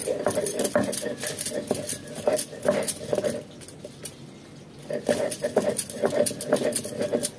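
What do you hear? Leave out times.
Stone muller rubbed back and forth across a stone grinding slab (sil), crushing onions and garlic into masala paste: gritty scraping strokes with many small clicks.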